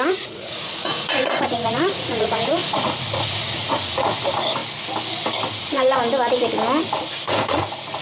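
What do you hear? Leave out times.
A metal spoon stirs and scrapes mint leaves, tomato and onion around an oiled frying pan while they sauté, with the oil sizzling.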